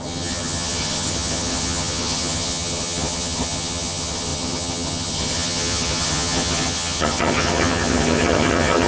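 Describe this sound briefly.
Pieces of meat searing in hot oil in a skillet.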